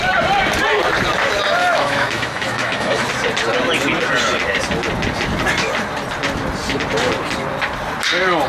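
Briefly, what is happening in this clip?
Low voices chattering at a baseball game.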